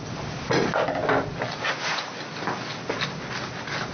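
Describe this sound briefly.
Grooming shears snipping the fur around a dog's paw: many light, quick snips through the later half, with a few sharper, louder metal clacks before that.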